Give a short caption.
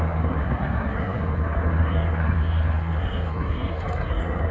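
Rural morning ambience.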